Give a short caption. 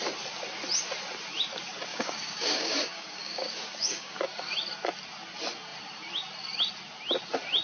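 Outdoor birdsong: many short rising chirps and a repeated high trill, with scattered small clicks.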